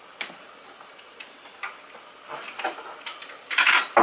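Computer keyboard keys pressed to get into the BIOS setup during boot: faint, irregular single clicks, then a quicker run of key clicks and a louder clatter of several keys near the end.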